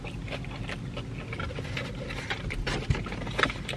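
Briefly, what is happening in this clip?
Chewing and swallowing a mouthful of loaded tater tots topped with pulled pork and cheese sauce.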